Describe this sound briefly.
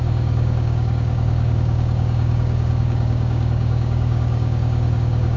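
Hotpoint Ultima WT741 washing machine spinning a load of towels in its final spin: a loud, steady low hum from the drum and motor. The tub is running without its shock absorbers, which have come off.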